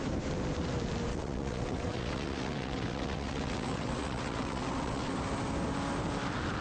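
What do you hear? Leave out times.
Kawasaki Ninja ZX-10R inline-four engine running hard at high highway speed under heavy wind rush on the microphone.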